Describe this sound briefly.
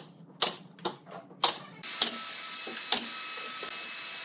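Woodworking at the bench: a string of sharp, irregular knocks and clicks of tools on wood.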